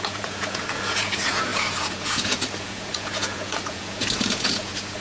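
Small plastic spring clamps clicking and clattering faintly as they are opened and clipped one after another onto a glued strip of wood, in irregular light clicks with a small cluster near the end.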